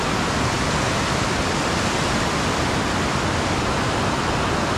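River rapids rushing steadily over rocks, a constant even roar of whitewater.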